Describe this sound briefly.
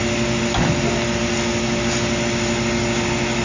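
An engine running steadily with a constant hum.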